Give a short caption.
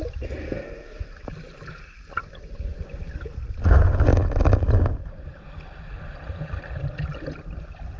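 Water sloshing and gurgling around an underwater camera as the swimmer moves.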